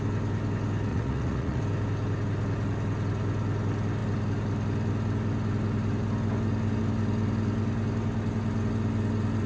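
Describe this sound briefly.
An engine running steadily at idle, a low even drone.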